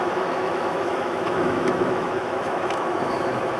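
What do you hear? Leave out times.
Car cabin noise while driving on a highway: a steady engine drone with tyre and road noise.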